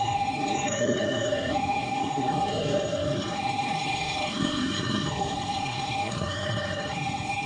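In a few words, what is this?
crossing alarm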